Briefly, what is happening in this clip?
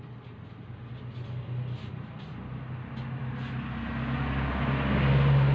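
Engine noise of passing motor vehicles.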